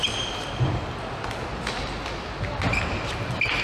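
Table tennis rally: sharp clicks of the celluloid ball off the rubber bats and table, a second or so apart, with a few short high squeaks of shoes on the court floor, the loudest near the end.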